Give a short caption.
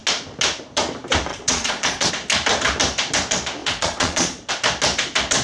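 Two tap dancers' metal-plated tap shoes striking a wooden stage in fast, continuous rhythmic patterns of sharp clicks.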